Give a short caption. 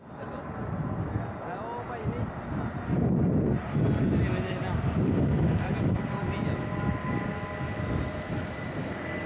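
Steady jet airliner cabin noise.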